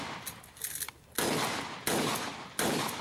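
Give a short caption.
Competition shotgun firing a string of shots: about five loud blasts.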